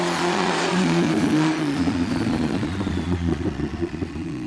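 Modified off-road trial 4x4's engine held at high revs under load as the truck crawls over an obstacle, easing off about two seconds in and settling to a steady idle near the end.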